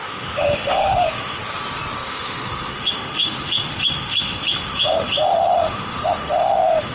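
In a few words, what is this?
dove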